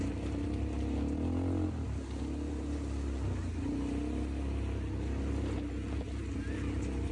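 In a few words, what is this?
ATV engine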